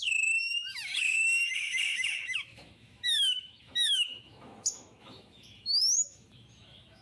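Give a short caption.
Sulawesi myna (raja perling) singing a varied, loud series of sharp whistles that sweep up and down.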